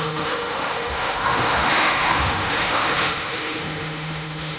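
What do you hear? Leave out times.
Gondola cabin moving through a lift station with its door open.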